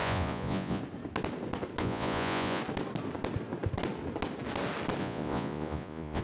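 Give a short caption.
Fireworks display: aerial shells bursting in a string of sharp bangs.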